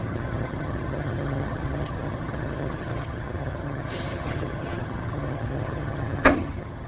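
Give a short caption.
A heavy truck engine running steadily during a winch recovery.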